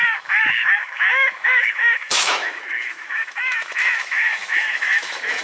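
A flock of geese calling overhead, many short calls overlapping, with a single shotgun shot about two seconds in.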